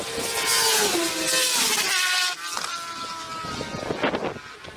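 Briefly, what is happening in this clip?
Racing motorcycles passing at speed one after another, each engine note falling in pitch as it goes by.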